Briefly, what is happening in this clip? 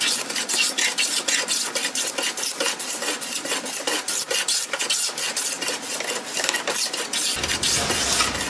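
No. 7 jointer hand plane scraping shavings off a wooden board in a rapid run of strokes, taking down high spots to flatten out a twist.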